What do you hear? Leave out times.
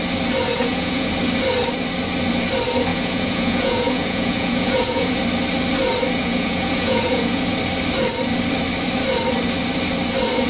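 Hercus PC200 CNC lathe turning 6061 aluminium, its spindle running under a steady hiss of air from the Noga air mister.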